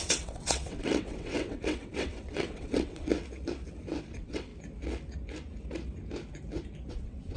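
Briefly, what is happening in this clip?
Puffed rice crackers being bitten and chewed close to the microphone: several bursts of loud, crisp crunching as bites are taken, with quieter chewing in between.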